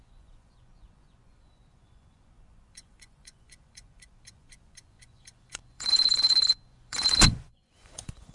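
A clock ticking about four times a second, then an alarm clock ringing loudly in two bursts, the second cut short by a thud.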